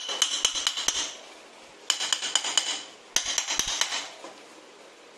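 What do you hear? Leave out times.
Metal hand tools working on a Pulsar 150 cylinder head as it is seated.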